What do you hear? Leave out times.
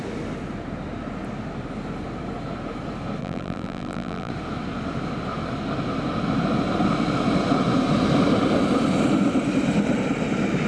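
A streetcar running on city street track: the rumble of its wheels on the rails, mixed with street traffic.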